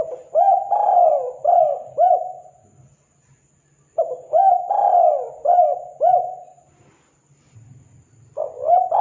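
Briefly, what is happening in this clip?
Spotted dove cooing: five phrases of about four rolling coos each, with short pauses between phrases.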